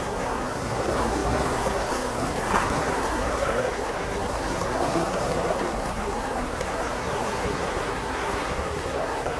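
Small ocean waves washing over a rocky shoreline in a steady wash, with one louder surge about two seconds in. Wind buffets the microphone with a low rumble.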